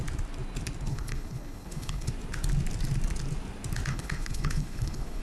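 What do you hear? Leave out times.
Computer keyboard being typed on: faint, irregular key clicks in quick runs with short pauses.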